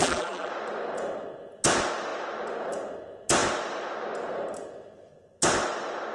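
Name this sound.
revolver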